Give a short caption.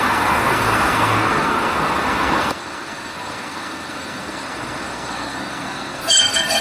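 Stadler Variobahn low-floor trams running on street track, heard in separate shots.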